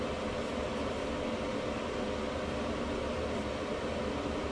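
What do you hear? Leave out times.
Home-built HEPA air filtration unit running steadily: its 8-inch inline duct fan pulling air through a 6-inch flexible duct and HEPA filter, a constant rush of air with a steady mid-pitched hum.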